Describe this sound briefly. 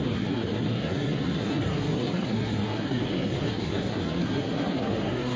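Steady wind rushing over the microphone, mixed with ocean surf breaking on the beach.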